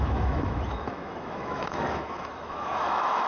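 A single sharp crack of a cricket bat striking the ball about halfway through, then stadium crowd noise swelling into a cheer near the end.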